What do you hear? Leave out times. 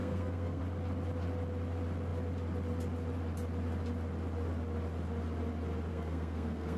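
Toyota Starlet EP82 GT Turbo's 1.3-litre turbocharged four-cylinder engine running hard under way on track, heard from inside the cabin.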